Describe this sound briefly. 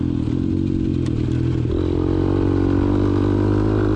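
2002 Honda XR200's single-cylinder four-stroke engine running as the bike is ridden. Its note dips briefly and picks up again several times as the throttle is eased and reopened.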